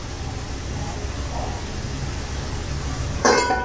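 A steel lid is set down on a steel pan of chicken and green chillies with a sharp, ringing metallic clink near the end. Before it, a faint steady sizzle comes from the pan over its small gas flame. The pan is being covered to braise because the flame is too weak to stir-fry.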